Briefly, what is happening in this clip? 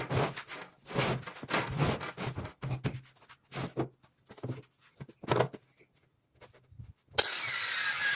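Aluminium guide rail scraping and sliding over a rough-sawn raintree slab and steel table in a series of short strokes, with pauses between.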